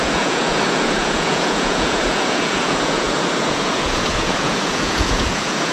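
Steady rushing of a river's current running over shallow rapids.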